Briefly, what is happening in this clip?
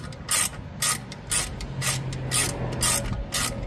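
Hand ratchet wrench clicking as a 14 mm rear brake caliper bracket bolt is backed out.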